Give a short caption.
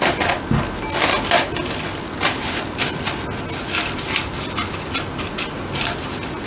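Plastic cling film crackling and snapping as it is laid over a glass bowl and pressed down by hand onto the raisins.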